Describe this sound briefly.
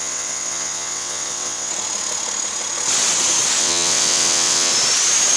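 1994 Caterpillar 3306DI turbocharged six-cylinder diesel engine idling with an even pulsing beat.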